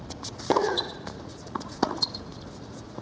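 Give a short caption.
Tennis rally.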